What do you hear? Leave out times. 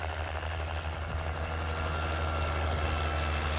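Bell 47 helicopter flying low past, its rotor and piston engine running steadily.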